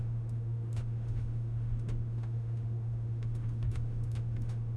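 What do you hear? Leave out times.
Scattered, irregular clicks of a computer mouse and keyboard over a steady low hum.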